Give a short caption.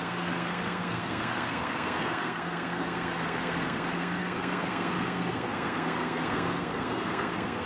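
Kubota M6040SU tractor's four-cylinder diesel engine running steadily under load while the tractor pushes and tills deep wet mud.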